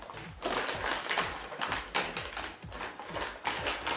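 Metallic anti-static shielding bag crinkling and crackling as it is unfolded and pulled open by hand, in a dense run of small crackles.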